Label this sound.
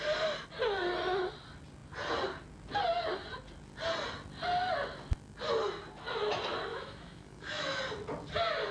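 crying woman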